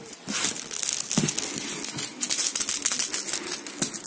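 A hand rubbing and scratching across a pile carpet: a dense, scratchy rustle of many quick scrapes, with one soft knock about one and a half seconds in.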